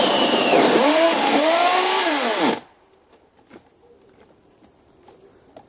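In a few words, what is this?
chainsaw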